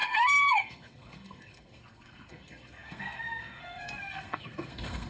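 A rooster crowing, its last long note ending within the first second. After a pause, soft clucking from the chickens, with a few faint taps.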